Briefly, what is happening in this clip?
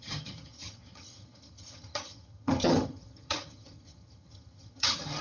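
Irregular knocks, clatter and scraping as the thin sheet-metal frame and back plate of a dismantled LED TV panel are handled and pried apart.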